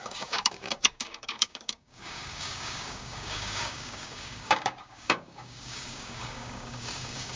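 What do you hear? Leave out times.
Irregular clicks, taps and rubbing of hands working on parts in an engine bay, fitting the retaining spring on top of a PCM unit.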